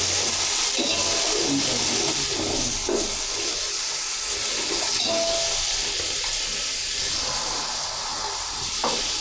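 Diced carrots and spring onion sizzling in hot oil in an aluminium pot, stirred with a spatula that knocks against the pot with a few sharp clicks.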